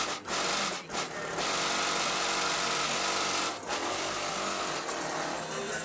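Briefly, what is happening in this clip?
Loud harsh buzzing rattle of a car's body panels shaking under extremely loud subwoofer bass during an SPL run, with a few short breaks.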